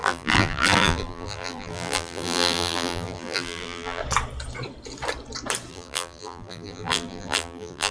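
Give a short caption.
Close-miked wet chewing and mouth sounds of a person eating: many sharp clicks and smacks.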